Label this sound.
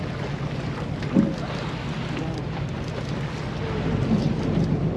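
boat engine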